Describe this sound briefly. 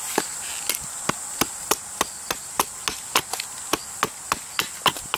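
Hatchet chopping a wooden spoon blank braced against a log.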